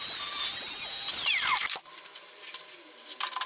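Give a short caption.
Metalworking tool sounds from work on steel motorcycle frame parts.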